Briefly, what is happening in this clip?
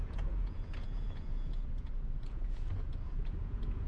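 Isuzu Giga concrete mixer truck's 14,250 cc diesel engine running under way, a steady deep rumble heard from inside the cab, with a few short rattles and clicks.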